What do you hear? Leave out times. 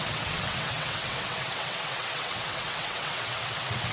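Heavy rain pouring onto a paved parking lot and parked cars, a dense, steady hiss that holds at one level throughout.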